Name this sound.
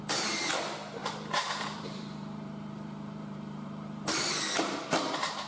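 cordless drill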